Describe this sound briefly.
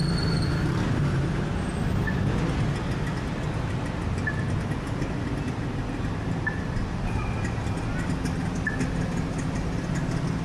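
Street traffic.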